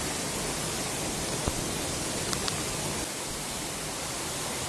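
Waterfall rushing steadily. A few faint clicks are heard, and a short dull thump comes about three and a half seconds in.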